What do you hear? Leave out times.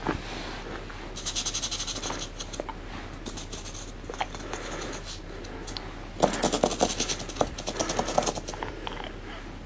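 Marker pen scribbling on a Nike Air Max 90 sneaker's upper in quick back-and-forth strokes, in two spells.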